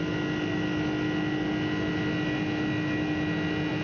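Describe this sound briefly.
Cabin noise inside a Boeing 747-400 climbing after takeoff, heard from a window seat over the wing: the GE CF6-80C2 turbofans run steadily at climb power, a constant rush with a low hum and a thin high whine held level throughout.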